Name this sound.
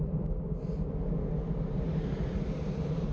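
wind noise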